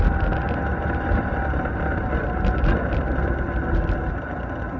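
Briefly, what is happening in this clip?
Off-road vehicle's engine running while driving over a rough dirt and gravel trail, with scattered knocks from the ground.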